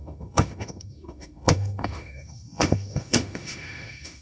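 Plastic push-type trim clips pressed into the boot's carpet trim, snapping into place with four sharp clicks, the middle two the loudest.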